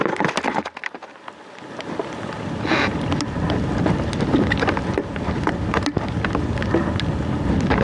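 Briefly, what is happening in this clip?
Riding noise of a bicycle on a rough forest track.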